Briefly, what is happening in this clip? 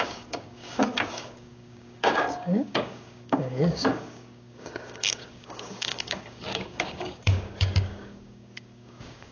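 Hand socket ratchet clicking as a bolt is turned.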